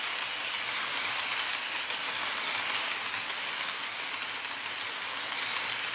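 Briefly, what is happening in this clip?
Model train freight cars rolling past on the track: a steady rolling rush of small metal wheels on rail, with a fast run of clicks over the rail joints.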